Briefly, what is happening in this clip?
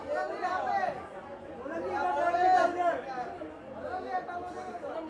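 Several voices talking and calling out at once, overlapping chatter in a crowded room.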